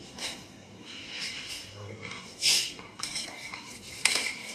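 Steel spoon scraping and clinking, first against a ceramic bowl as the custard mixture is scraped out, then stirring milk in a steel saucepan. It comes as a series of short scrapes and clinks, the loudest a longer scrape about two and a half seconds in and a sharp clink a little after four seconds.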